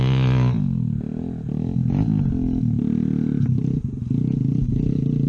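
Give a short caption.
Kawasaki Z125 single-cylinder motorcycle engine running on dirt, revving up and easing off.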